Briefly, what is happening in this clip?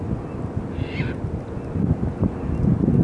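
Wind buffeting the microphone as a low rumble.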